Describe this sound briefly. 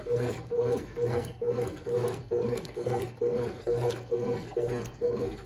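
Brastemp Baby Mondial BLK20 top-loading washing machine agitating a load of towels in soapy water.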